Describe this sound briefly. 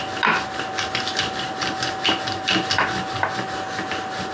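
Rolling pin clicking and knocking irregularly against the rolling board as a ball of puri dough is rolled out.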